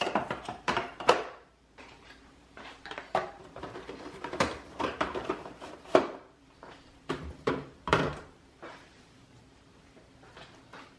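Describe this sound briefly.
Jars, bottles and food containers being handled and set down in a refrigerator's plastic door bins and drawers: irregular knocks and clunks, in clusters, some in quick succession.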